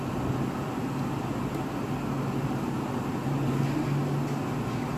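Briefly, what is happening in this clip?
A steady low mechanical hum with a constant low tone, unchanging throughout.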